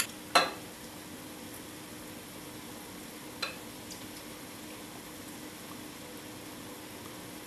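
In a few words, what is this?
spoon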